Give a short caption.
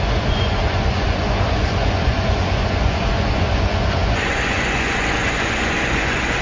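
Fire truck's engine and pump running steadily at the scene, a constant rumble.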